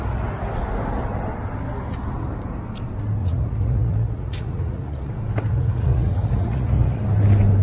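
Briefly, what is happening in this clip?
City street traffic: vehicles passing.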